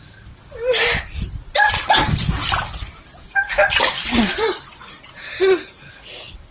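A man making idle mouth noises: a string of short puffs and blown breaths, with a few brief hums, in separate bursts a second or so apart.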